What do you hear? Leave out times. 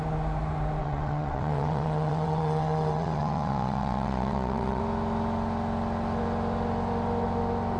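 Chevrolet Corvette C5 Z06's 5.7-litre LS6 V8 heard from inside the cabin, pulling up a mountain road.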